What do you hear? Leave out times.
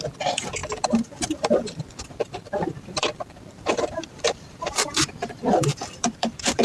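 Pliers clicking and scraping on the metal crimp tabs of a radiator's core header as they are bent back one by one to clamp a new plastic tank in place: irregular sharp clicks.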